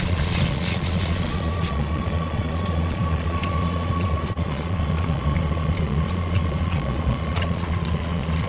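Steady low rumble of an idling vehicle, with a faint steady whine and a few light clicks.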